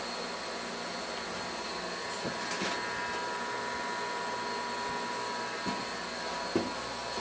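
TLI air-to-air heat pump running at full output, its fans and compressor making a steady whir with a thin high tone running through it. A few short knocks come about two and a half seconds in and again near the end.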